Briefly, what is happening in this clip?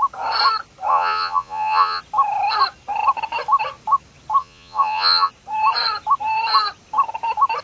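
Pheasant calling.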